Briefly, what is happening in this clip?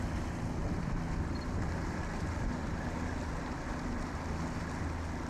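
Small boat's outboard motor running steadily under way, with wind and water rushing past.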